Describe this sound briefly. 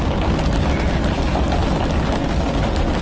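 Boat engine running steadily under a constant rush of wind and sea noise.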